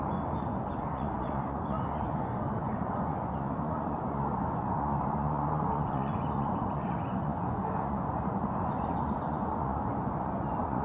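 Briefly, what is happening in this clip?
Small birds chirping and trilling in short high phrases over a steady background hiss.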